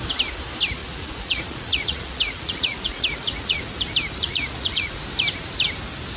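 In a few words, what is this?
bird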